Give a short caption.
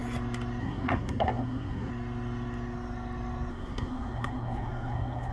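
Omega masticating juicer's motor running with a steady hum as its auger grinds pressure-cooked chicken into a paste.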